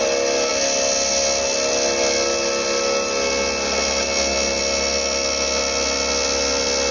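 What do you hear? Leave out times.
CNC milling machine's end mill cutting a connecting rod under flood coolant, a steady spindle-and-cutting whine.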